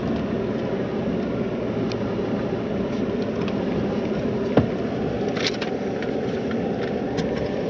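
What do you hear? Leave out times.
Steady rumble of a vehicle driven on a dirt road, heard from inside the cab: engine and tyre noise.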